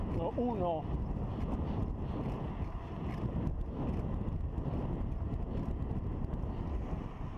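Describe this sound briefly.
Wind buffeting a chest-mounted action camera's microphone while riding a bicycle on a paved road.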